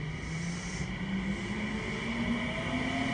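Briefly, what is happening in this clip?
Electric commuter train pulling out and accelerating along the platform.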